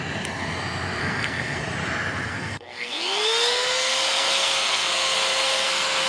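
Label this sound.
router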